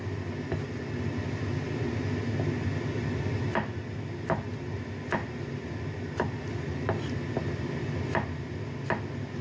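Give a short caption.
A Chinese cleaver knocks against a cutting board as a carrot is sliced lengthwise into strips.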